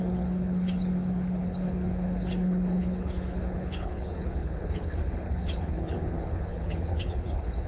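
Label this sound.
bird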